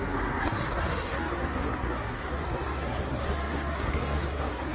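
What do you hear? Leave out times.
Outdoor ambience: a steady low rumble, such as wind on the microphone or distant traffic, with a few faint, short bird chirps scattered through it.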